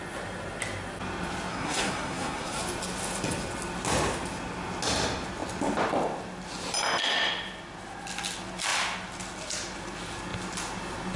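Irregular knocks, clatters and scrapes of objects being handled, the loudest bunched a little past the middle, over a faint steady hum.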